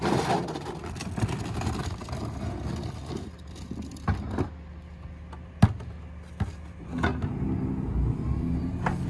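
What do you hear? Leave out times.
Rear-loader garbage truck idling while yard waste, bags and cans are thrown and banged into its hopper, with scattered knocks and thuds.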